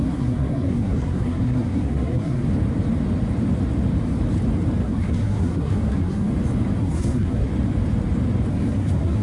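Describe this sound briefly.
Airbus A320 cabin noise on approach, heard from a window seat over the wing: a steady, loud, low rumble of jet engine and airflow noise.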